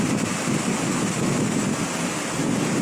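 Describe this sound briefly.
Waterfall in full spate, a heavy muddy torrent plunging down a cliff into spray.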